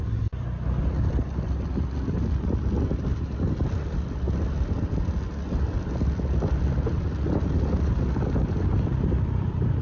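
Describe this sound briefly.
Steady low rumble of motor vehicle noise, with no speech over it.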